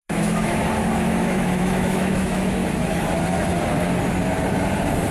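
A steady low engine hum, like a motor running at a constant speed, over outdoor background noise. It follows a brief dropout at the very start.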